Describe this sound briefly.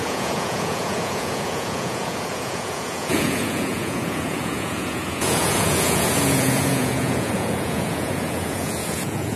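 Small waves breaking and washing up on a sandy beach: a steady rush of surf that swells louder several times as waves come in.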